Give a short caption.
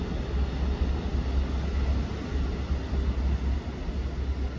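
Steady low rumble of high-speed catamaran ferry engines and churning water.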